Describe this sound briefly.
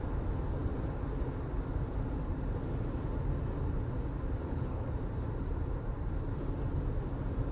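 A car being driven, its engine and tyres making a steady low rumble.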